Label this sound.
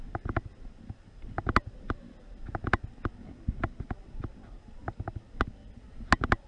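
camera handling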